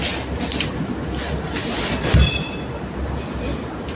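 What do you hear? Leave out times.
Umbrella canopy fabric rustling softly as it is spread by hand.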